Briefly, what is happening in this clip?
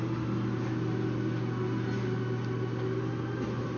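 Steady machinery hum: a strong low drone with several fainter steady tones above it, with a few faint clicks.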